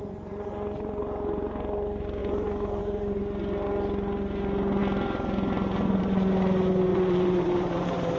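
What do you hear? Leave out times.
Piasecki X-49A compound helicopter in flight.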